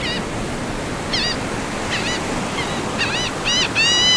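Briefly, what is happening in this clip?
Bird calls over a steady hiss.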